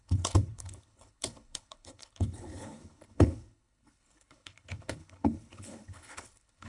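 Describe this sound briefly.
LEGO plastic bricks and Technic pieces being handled and pressed together: irregular clicks and light plastic rattling, with a few louder knocks as parts are pushed onto the model.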